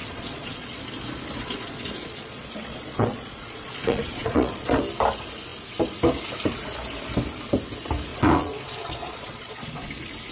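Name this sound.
kitchen tap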